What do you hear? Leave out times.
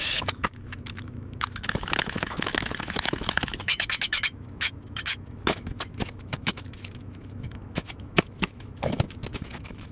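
Kitchen food-prep sounds.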